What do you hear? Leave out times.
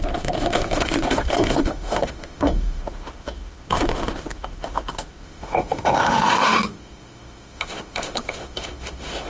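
Rusty cast-iron hand-crank coffee grinder being taken apart by hand: metal parts scraping, rubbing and clinking against each other as tools work them loose.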